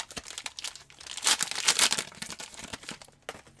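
Plastic wrapper of a Panini Chronicles basketball card pack crinkling as it is handled and torn open by hand, loudest about halfway through.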